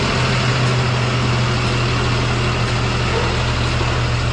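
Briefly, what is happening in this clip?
A vehicle engine running steadily at idle.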